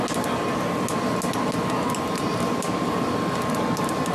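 Irregular sharp crackles and pops from dried squid grilling in a wire basket over glowing charcoal, over a steady background hum.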